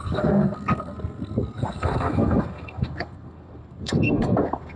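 Wind buffeting the microphone over water slapping against a small boat's hull, with a few sharp knocks, a cluster of them about four seconds in.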